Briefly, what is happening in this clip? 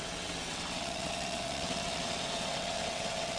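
Honda Acty HA4 kei truck's small three-cylinder engine idling steadily.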